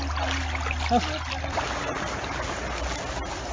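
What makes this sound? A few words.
running water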